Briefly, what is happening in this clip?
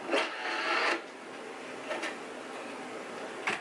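Optical drive tray of a 2002 eMac loading a disc.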